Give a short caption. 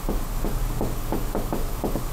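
Dry-erase marker writing on a whiteboard.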